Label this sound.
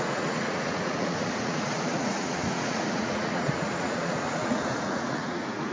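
river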